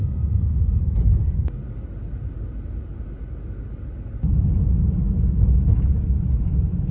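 Low road rumble of a car driving through city traffic, heard from inside the car. The level jumps suddenly about one and a half seconds in, again about four seconds in, and drops sharply near the end.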